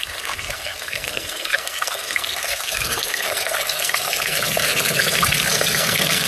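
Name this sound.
stream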